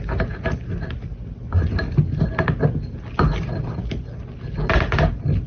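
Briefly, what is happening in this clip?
Kitchen scissors snipping the string tied around a cloth bundle, with the cloth rustling as it is handled and opened.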